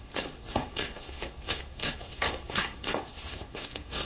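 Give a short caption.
A deck of oracle cards being shuffled by hand: a run of irregular, quick card snaps and slides.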